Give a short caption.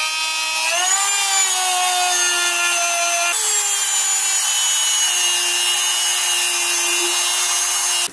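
Dremel rotary tool spinning a felt polishing wheel against a steel hammer head.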